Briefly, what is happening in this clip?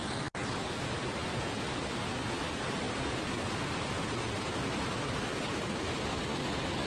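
Waterfall pouring over rocks into a pool.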